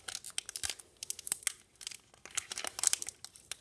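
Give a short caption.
Pokémon card booster pack wrapper crinkling and tearing as it is slowly peeled open by hand, in many short irregular crackles.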